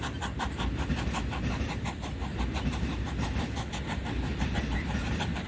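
Electric model steam trains pulling tank wagons running along the track: a rapid, even clicking of about six a second over a low rumble, the rumble falling away near the end.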